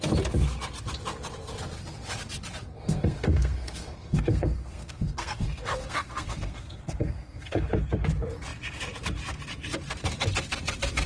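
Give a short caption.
Scattered scrapes and clicks of a chip brush dipped into a plastic mixing cup of resin and dabbed along the edge of a core panel, with a few dull handling thumps.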